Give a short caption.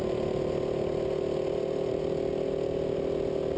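Rental go-kart's engine heard from onboard, running under throttle.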